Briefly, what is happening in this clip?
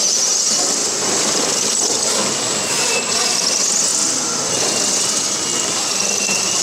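Scratch-built lightweight 700-size electric RC helicopter flying, its motors giving a high whine that slides up and down in pitch as it manoeuvres; the main rotor turns at an unusually low speed.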